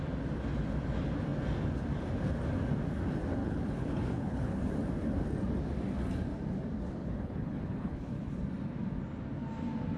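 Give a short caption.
Tatra T3 tram running on street tracks: a steady rumble of wheels and motors over city street noise.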